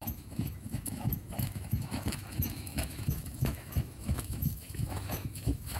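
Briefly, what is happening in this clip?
Hoofbeats of a Curly horse mare and her foal trotting and cantering on a sand arena.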